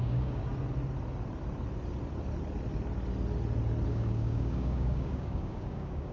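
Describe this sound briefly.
Street traffic.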